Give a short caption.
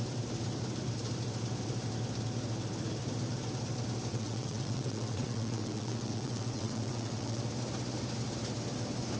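New Holland TX36 combine harvester running steadily at working speed while harvesting grain: a constant low engine and machinery drone that holds the same pitch throughout.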